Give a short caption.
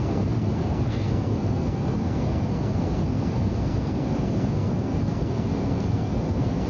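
Steady cabin roar of an Avro RJ100 on final approach, heard from a window seat over the wing: rushing airflow around the fully extended flaps and the Lycoming LF507 turbofans running.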